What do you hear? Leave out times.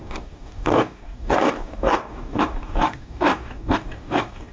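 A person eating cream-sauce pasta noodles and bacon close to the microphone.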